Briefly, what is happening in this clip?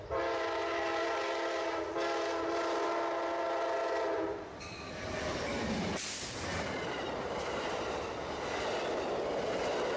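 Nathan K5LA five-chime horn on an Amtrak P42DC diesel locomotive sounding five long blasts for a grade crossing, the last two with only a brief break.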